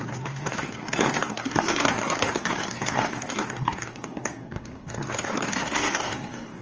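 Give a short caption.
Clear plastic accessory bags crinkling as gloved hands handle and turn them over, in several stretches with short pauses between.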